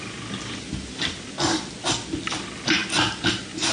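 Thick gunge squelching in and around a gunge-filled Osiris D3 sneaker as the foot shifts inside it: about eight short, irregular wet squishes, starting about a second in.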